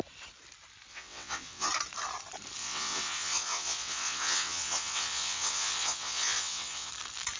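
Snail meat sizzling as it fries in a wok, with a metal spatula scraping and clicking against the pan as it is stirred. The sizzle comes up about two and a half seconds in and eases off near the end.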